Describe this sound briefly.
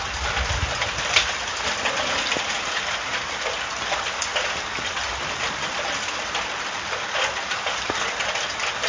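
Steady rain falling during a thunderstorm, an even hiss with occasional sharper drop hits.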